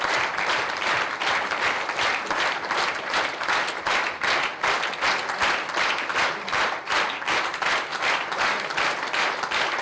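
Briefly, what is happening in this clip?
A hall full of delegates applauding loudly.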